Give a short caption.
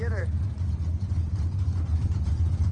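A supercharged manual car and a motorcycle at a drag strip start line, engines held at steady revs.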